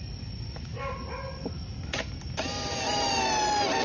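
Cordless drill running in one burst of about a second and a half near the end, its motor whine rising slightly in pitch as it drives a screw through a concealed cabinet hinge into a plywood door. A single click comes shortly before it.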